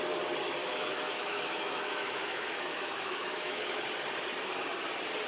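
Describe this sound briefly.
Dyson DC41 Animal Complete upright vacuum cleaner running steadily: a rush of air with a thin, steady high whine, and a lower tone that comes and goes.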